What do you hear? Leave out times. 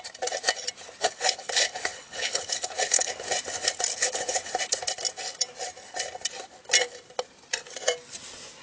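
Steel ring spanner working bolts on a tractor's steel cover plate.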